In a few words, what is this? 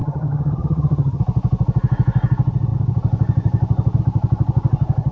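motorcycle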